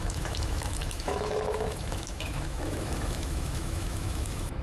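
Batter-coated paneer pieces sizzling and crackling in hot oil in a metal kadai, with a slotted metal spoon stirring and scraping among them as they are lifted out golden brown.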